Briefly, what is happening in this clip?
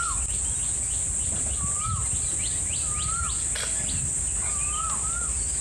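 Outdoor birdsong and insects.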